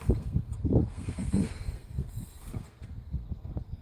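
A cloth towel rubbing and wiping along a wet window frame and sill in short, irregular strokes, over a low rumble of wind on the microphone.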